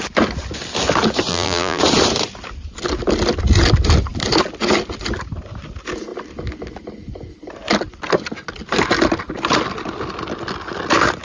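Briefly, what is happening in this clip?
Clear plastic wrapping crinkling and rustling as it is pulled off a plastic toy tractor, in irregular bursts mixed with sharp clicks and knocks from handling.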